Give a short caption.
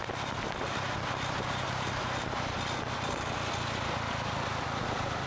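Riding in a motorbike-drawn tuk tuk through city traffic: the motorbike's engine hums steadily under a constant rush of wind and road noise.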